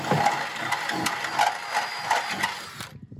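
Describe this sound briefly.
Electric drill boring upward into aluminum pontoon framing. There are three runs with sudden starts and stops.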